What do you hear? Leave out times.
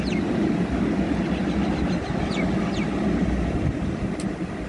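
Street traffic with a Dubai Tram running along the road.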